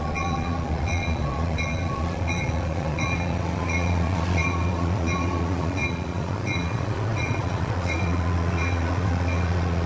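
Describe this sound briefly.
Caltrain diesel locomotive running at a station with a steady low rumble, its engine note rising as it pulls its bilevel cars away.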